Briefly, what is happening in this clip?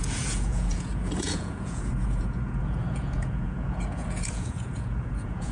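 Plastic model-kit sprues handled in the fingers, with faint rustling and a few sharp plastic clicks and taps.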